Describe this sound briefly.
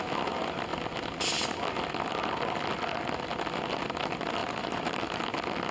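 Steady heavy rain falling on the platform and tracks, a continuous hiss.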